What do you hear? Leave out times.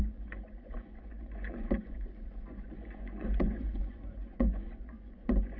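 Motorboat moving through choppy water in strong wind: a steady low wind rumble on the camera's microphone, with irregular slaps and knocks as waves hit the hull and gear flaps.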